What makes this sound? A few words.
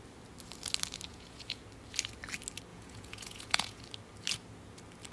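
slime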